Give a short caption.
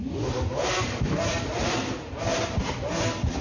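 A sports car's engine revving up hard.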